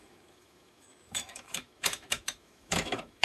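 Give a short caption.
Hand-lever metal bender being worked while forming laser-cut steel clamp bodies: bursts of metal clicks and clanks as steel pins are set in its holed die plate, the lever is swung and the steel strip is bent, with short pauses between the bursts.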